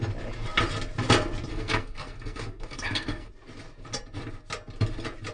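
Irregular metal clicks, knocks and scrapes from hands working parts at the main bearing hub in the centre of a Fisher & Paykel dryer's stainless steel drum, with a low steady hum underneath.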